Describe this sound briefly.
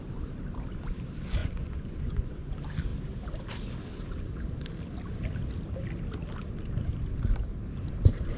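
Outdoor wind rumbling on the microphone, with a few brief hisses and small clicks.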